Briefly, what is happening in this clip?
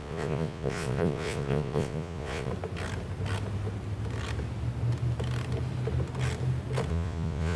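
Screws being turned out of a lawn mower engine's air filter housing with a hand tool: irregular small clicks and scrapes of metal on plastic.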